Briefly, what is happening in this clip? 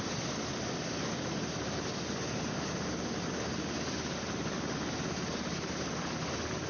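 UH-60J Black Hawk helicopter running with its rotors turning: a steady high turbine whine over rotor noise.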